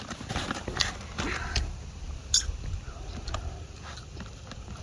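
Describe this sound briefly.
A knife spreading butter onto raw sirloin steaks in a metal tray: small scattered scrapes and taps.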